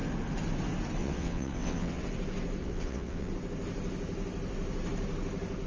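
Eicher truck's diesel engine running steadily under way, with road noise, heard from inside the cab.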